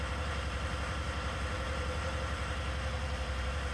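Boat engine running steadily with a rapid, even pulse, driving a MEPS engine-driven generator.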